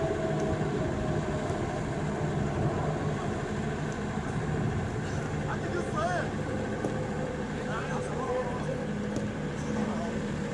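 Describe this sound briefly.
Open-field ambience.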